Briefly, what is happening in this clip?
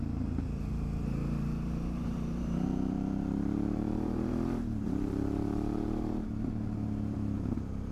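Honda Africa Twin CRF1000L's parallel-twin engine through an aftermarket Remus exhaust, ridden on the road: the pitch climbs under throttle and drops sharply at each gear change several times, with easing off and gliding down in between.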